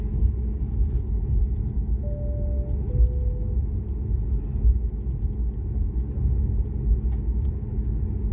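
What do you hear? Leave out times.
Steady low rumble of a jet airliner's engines and airframe heard inside the cabin as it taxis.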